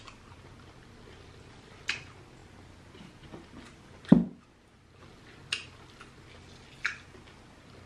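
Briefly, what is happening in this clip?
Close-up mouth sounds of a person chewing soft deshelled seafood: scattered wet smacks and clicks.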